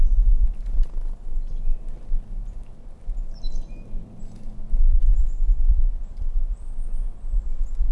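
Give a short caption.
Small birds calling in snowy woods.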